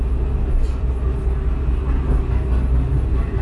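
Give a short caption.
Tram running along street track, heard from inside the car: a steady low rumble with a faint hum and a couple of light clicks.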